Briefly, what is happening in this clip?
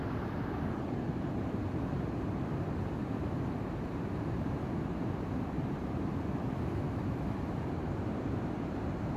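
Steady roar of a fast, turbulent, flood-brown river rushing past rocks, an even rumbling hiss that holds at one level throughout.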